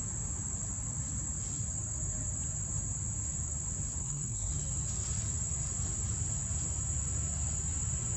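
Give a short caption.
A steady chorus of insects keeps up one continuous high-pitched drone, over a low, even rumble.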